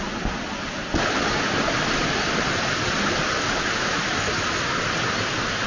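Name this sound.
river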